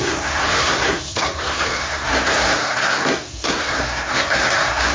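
Tamiya Mini 4WD car running on a plastic track: its small electric motor, gears and wheels make a steady buzzing whine, with a brief dip and a sharp click about every two seconds as it laps.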